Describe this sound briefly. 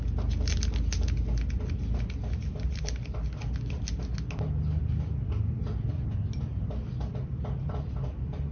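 Water poured from a kettle into a small glass.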